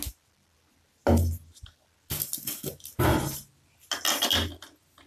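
Stainless-steel mixer-grinder jar and its lid clinking and knocking as they are handled: several short metallic sounds about a second apart.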